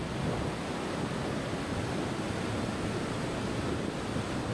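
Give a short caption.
Steady rushing of wind and sea waves, with wind buffeting the microphone.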